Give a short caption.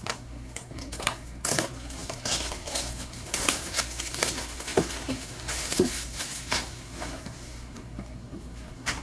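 Clear plastic shrink-wrap crinkling and crackling as it is torn and peeled off a cardboard trading-card box, in irregular bursts of rustling and clicks.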